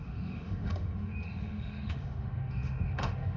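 A Chevrolet Silverado's power tailgate closing: a steady low motor hum with three high beeps spaced about a second and a half apart, then two sharp clicks near the end.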